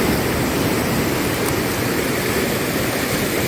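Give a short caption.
Sea waves breaking and washing against a rock breakwater in heavy surf.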